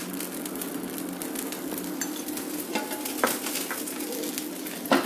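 Oil sizzling and crackling around an onion dosa frying on a hot tawa, just after a couple of spoonfuls of oil have been poured over it. A steady low hum runs underneath, with a few sharper pops in the second half.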